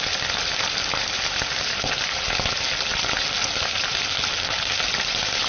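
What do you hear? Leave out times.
Masala, onion and potato cubes frying in oil in a kadhai, with a steady sizzle. Scattered clicks and scrapes come from a steel spatula stirring against the pan.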